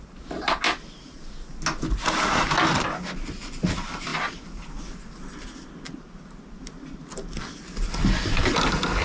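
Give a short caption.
Small curved embroidery scissors snipping loose threads on a hooped quilt block, with fabric and stabilizer being handled: scattered, irregular sharp clicks and several longer spells of rustling.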